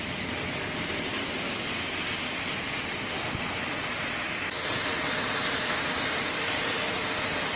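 Steady loud roar of jet aircraft engines running on an airfield, with a faint steady whine through it; it grows louder about four and a half seconds in.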